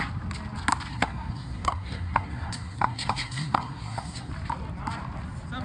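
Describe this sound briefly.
Rubber handball rally.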